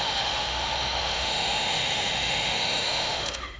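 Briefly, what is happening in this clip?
Heat gun blowing hot air steadily.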